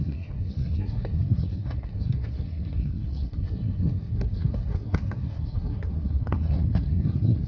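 Wind rumbling on the microphone, with scattered sharp knocks of a football being kicked and running footsteps on asphalt. Faint distant voices of players calling are heard now and then.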